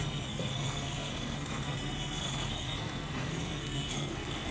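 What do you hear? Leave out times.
Horizontal flow wrap packing machine running steadily, with a constant low hum, a wavering high whine and faint scattered clicks from its rollers and sealing wheels.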